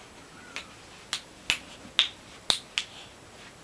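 A child's hand claps, six sharp, unevenly spaced claps in a little over two seconds, the loudest two in the middle.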